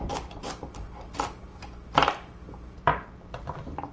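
Kitchen knife chopping a celery stalk on a wooden cutting board: about five or six sharp, irregular chops, the loudest about two seconds in.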